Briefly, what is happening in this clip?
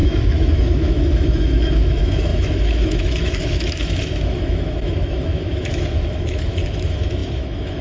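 Tram's steel wheels rumbling and grinding on the rails as it passes close by at low speed.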